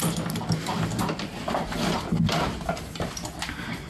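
Jersey cow feeding from a plastic feed trough: scattered knocks and rustles as she eats, with a louder knock about two and a half seconds in.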